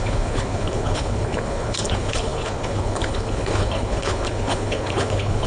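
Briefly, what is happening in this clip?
Close-up chewing of a mouthful of raw salmon in dipping sauce: wet mouth clicks and small crunches.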